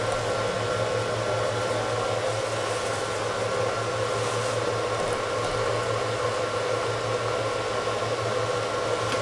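Steady mechanical hum with a constant hiss, like a small fan or motor running, with a faint tick near the end.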